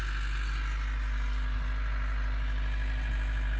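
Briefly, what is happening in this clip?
New Holland Kobelco E50B SR mini excavator's diesel engine: a quieter low hum.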